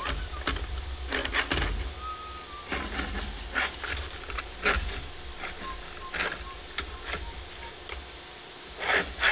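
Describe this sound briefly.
Metal parts and hand tools being handled while a spring-loaded wheel bracket is fitted: scattered light clicks, taps and scraping.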